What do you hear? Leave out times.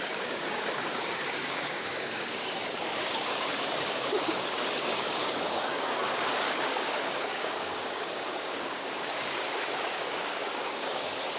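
Mountain stream rushing over rocks in small cascades.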